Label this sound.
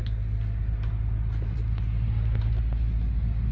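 rumble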